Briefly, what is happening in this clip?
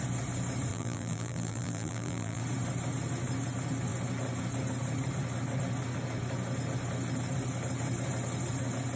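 Metal lathe running steadily with its spindle turning a steel workpiece, a constant low hum over even machine noise.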